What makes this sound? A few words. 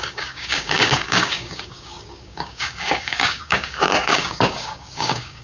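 book pages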